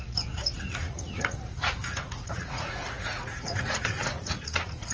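Light, irregular clicks and taps of small bamboo cricket cages being handled by hand, their slats and lids knocking together.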